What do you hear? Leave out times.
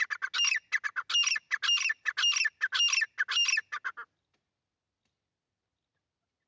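Caged francolins (titar) calling.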